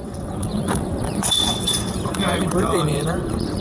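A flying disc hits a metal disc golf basket about one and a half seconds in, a sharp clang that rings briefly. A person's voice calls out, rising and falling, shortly after.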